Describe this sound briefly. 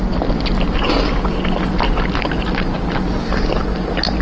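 Close-miked biting and chewing of braised pork belly: a dense, irregular run of small mouth clicks, with a few louder ones, over a steady low hum.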